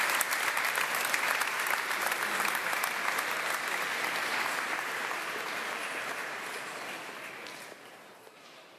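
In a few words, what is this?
applause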